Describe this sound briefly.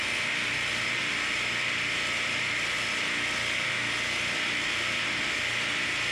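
Ice plant machinery running: a steady, loud rushing noise that does not change.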